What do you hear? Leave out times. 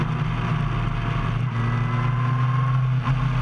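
Motorcycle engine running at road speed, heard from the bike itself, with wind and road rush.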